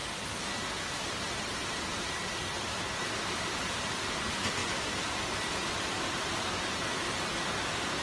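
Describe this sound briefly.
Shuifu automatic car wash machine running.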